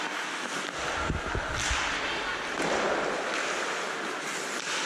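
Ice hockey play on the rink: a steady scrape and hiss of skates on ice with scattered sharp clacks of sticks and puck, and a few low thuds about one and a half seconds in, over background shouting.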